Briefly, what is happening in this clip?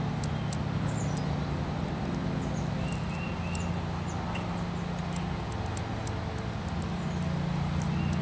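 Birds chirping over a steady low machine hum.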